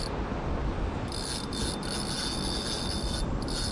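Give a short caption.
A motor's steady low drone.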